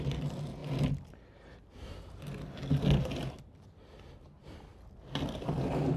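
Wooden pallet dragged out over a concrete floor in three hard pulls, each a scraping rumble lasting about a second.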